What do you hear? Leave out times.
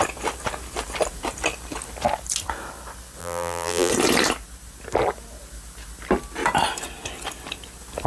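Close-miked eating: chewing and crunching of rice and kimchi, with many small clicks and clinks of a wooden spoon and chopsticks against ceramic bowls and plates.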